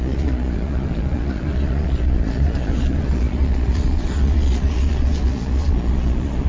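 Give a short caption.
Steady low rumble of background noise.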